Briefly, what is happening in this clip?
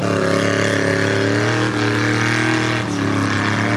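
Lifted mud-bog truck's engine revving in short swells.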